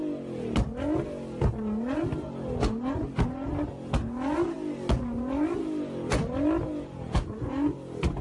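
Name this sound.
car exhaust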